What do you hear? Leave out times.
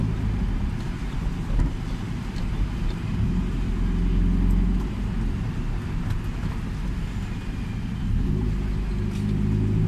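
Toyota Celica ST205's turbocharged four-cylinder engine and freshly repaired exhaust heard from inside the cabin, rising in pitch as the car accelerates and dropping back as it eases off, several times over.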